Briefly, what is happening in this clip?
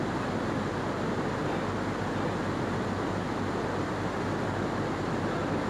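Steady rushing of a shallow, rocky river over rapids, with a Cat 320D excavator's diesel engine running faintly underneath.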